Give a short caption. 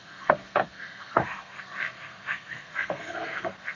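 Cloth or eraser wiping marker off a whiteboard, with faint, short squeaks and rubbing strokes at irregular intervals.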